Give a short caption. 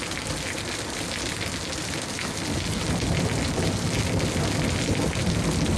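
Steady rain falling and spattering on nearby surfaces, with many individual drop hits, growing slightly louder.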